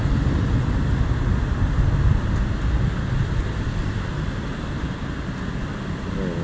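Steady low rumble of wind and road noise from riding, with cars driving past close by. The noise eases off gradually through the second half.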